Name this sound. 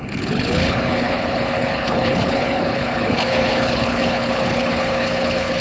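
welder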